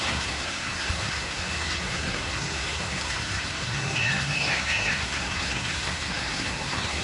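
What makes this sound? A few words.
ambience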